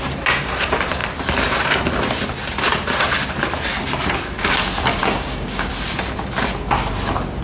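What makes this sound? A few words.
paper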